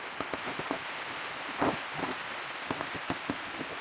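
Hand screwdriver tightening small screws into a plastic device case, giving irregular light clicks and taps. There is one louder knock a little under two seconds in.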